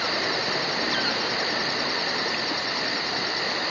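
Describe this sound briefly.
Evening chorus of insects: a steady shrill trilling at two pitches with a rapid high-pitched pulsing above it, over a constant hiss. A few faint short chirps stand out here and there.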